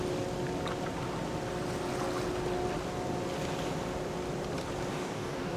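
Steady machinery drone of the large container ship ONE Innovation passing close, several steady humming tones over an even rushing noise.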